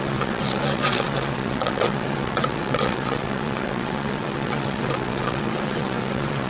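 A handful of light plastic clicks and taps as a vacuum's clear dust cup and pleated filter are handled, in the first half, over a steady low hum.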